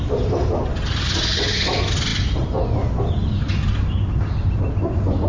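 A flock of chickens clucking inside a barn, many short clucks overlapping, with a louder, noisier burst about a second in. A steady low rumble runs underneath.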